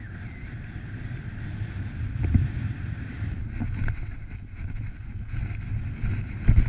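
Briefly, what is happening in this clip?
Skis scraping and chattering over wind-crusted snow, with wind buffeting the microphone as a steady rumble and irregular louder scrapes and knocks.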